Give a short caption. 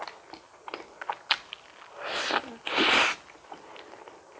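A person chewing and biting a donut close to the microphone, with many small wet mouth clicks and smacks.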